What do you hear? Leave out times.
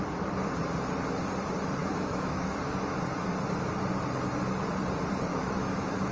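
Gulab jamun dumplings deep-frying in oil in a kadai, a steady gentle sizzle with a faint low hum underneath.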